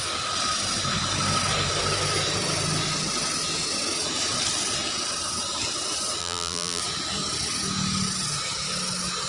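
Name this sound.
vehicle engine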